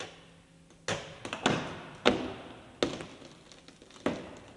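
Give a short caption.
Roof of a 2016 Chevrolet Camaro giving way under a hydraulic plate in a roof-strength crush test. About nine sharp pops and cracks from the bending roof structure come at irregular intervals, each ringing out briefly.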